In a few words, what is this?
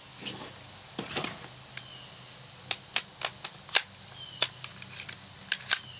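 rifle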